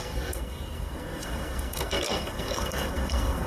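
Small metallic clicks and clinks of a brake caliper bolt being handled and fitted by hand at a motorcycle's front fork, with one sharper clink about two seconds in.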